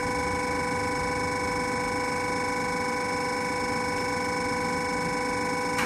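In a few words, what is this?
roll forming machine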